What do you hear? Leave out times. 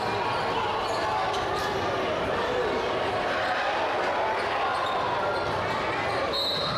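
Basketball being dribbled on a hardwood gym floor during live play, under a steady din of crowd voices and shouts echoing through the gym.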